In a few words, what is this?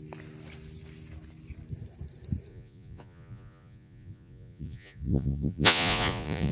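shotgun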